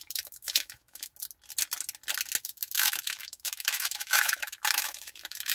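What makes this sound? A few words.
card pack wrapper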